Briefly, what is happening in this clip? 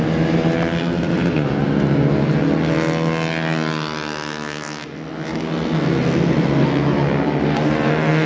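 Racing sport motorcycles running at high revs, their engine pitch repeatedly rising and falling through the gears as the bikes go past.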